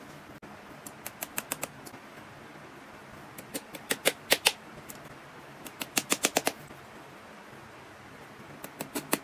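Shoemaker's hammer tapping on a leather boot, in four quick bursts of about five to nine light, sharp strikes each.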